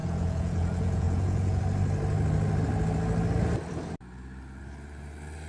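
Old Mahindra 4x4 jeep's engine running steadily as the jeep climbs a slope. About four seconds in the sound breaks off, and the engine comes back quieter and slowly grows louder.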